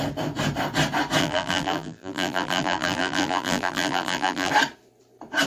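Nicholson four-in-hand rasp filing a wooden axe handle in quick back-and-forth strokes, knocking a small lip off the handle's shoulder so that it tapers into the axe head. The strokes come in three runs separated by two brief pauses.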